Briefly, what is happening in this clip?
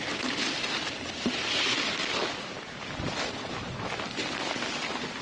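Zucchini leaves and stems rustling and crackling as they are pushed aside and handled, with scattered sharp clicks and snaps as the fruit is cut off the plants with a knife.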